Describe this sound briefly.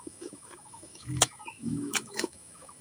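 Close-up chewing and crunching, with many sharp mouth clicks and smacks, of fried chicken leg and a bitten slice of raw red onion.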